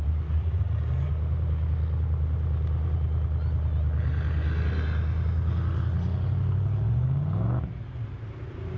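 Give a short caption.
LS6 V8 in a Nissan Patrol revving hard several times, its pitch rising and falling.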